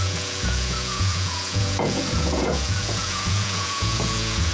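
Sliced vegetables and chicken sizzling in a very hot wok of vegetable oil as they are stirred with a wooden spoon, with two short louder clunks of the spoon about two seconds in.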